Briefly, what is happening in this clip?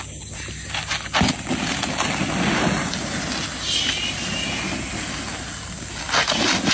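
Scuffing and scraping on a dirt road: footsteps and a king cobra's body dragging over the ground as it is handled.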